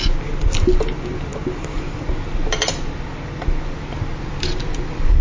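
A person hiccuping into a close headset microphone: short sharp hics, the clearest at the start, about two and a half seconds in and about four and a half seconds in, with small mouth clicks between. A low rumble on the microphone swells near the end.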